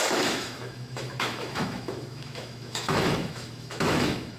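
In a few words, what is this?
door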